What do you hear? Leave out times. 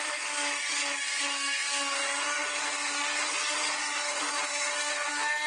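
Chicago Electric oscillating multi-tool with a carbide tile and masonry blade running against the edge of an old floor tile, cutting through the mortar. It gives a steady buzz over a gritty scraping noise.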